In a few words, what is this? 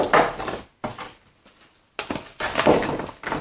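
cement fragments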